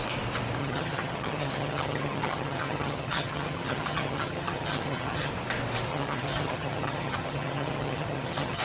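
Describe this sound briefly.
Close-miked biting and chewing of corn on the cob: many small irregular crunches and wet clicks as kernels are bitten off the cob, over a steady low hum.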